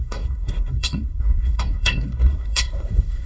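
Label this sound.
fishing line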